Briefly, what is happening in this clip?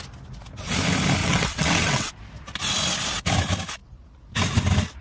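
A cordless drill-driver runs in short bursts, driving the screws that fix a car-door speaker into its metal door mount, with scraping and handling noise between runs.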